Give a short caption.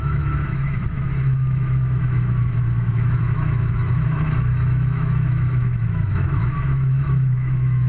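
Moto Guzzi Le Mans II's air-cooled 90-degree V-twin running under way on the open road, its note stepping up and down several times as the throttle changes.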